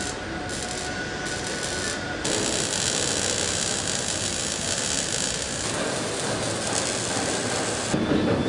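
Steady hissing noise in a car body shop while welding is under way on body panels and a body shell. It gets louder about two seconds in and changes character twice more.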